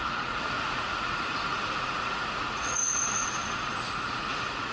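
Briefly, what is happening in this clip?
Steady background rumble of an elevated railway station platform.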